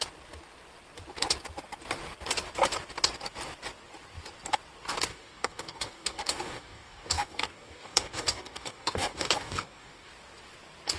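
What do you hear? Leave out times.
Wooden jigsaw puzzle pieces clicking and clattering against each other and the tabletop as hands sort through them, in irregular bursts of small sharp taps with short pauses between.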